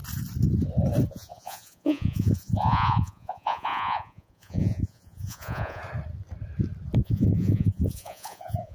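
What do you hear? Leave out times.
Handheld phone recording outdoors: irregular low rumbling bumps from wind and handling on the microphone, scattered crackles of steps through dry leaves, and faint, indistinct voices.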